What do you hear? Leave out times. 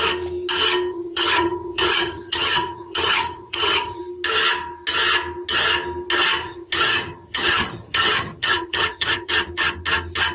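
Hand file rasping back and forth on the twisted steel spiral of an auger drill bit, in even strokes.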